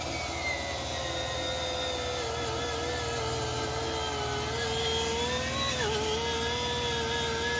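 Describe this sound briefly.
Angle grinder running with an abrasive disc against the steel bicycle frame. Its whine sags and wobbles in pitch as the disc bites.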